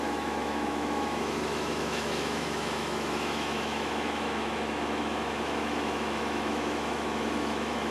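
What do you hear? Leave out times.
Kubota B2601 compact tractor's three-cylinder diesel running steadily under load, driving a PTO stump grinder whose toothed wheel chews through a stump and soil.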